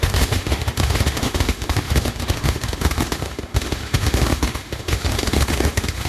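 Consumer fireworks, several multi-shot aerial cakes going off together: a rapid, dense barrage of pops and bangs, with a brief lull about three and a half seconds in.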